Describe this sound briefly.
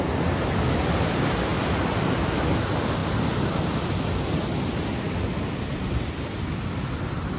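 Snowmelt waterfall pouring.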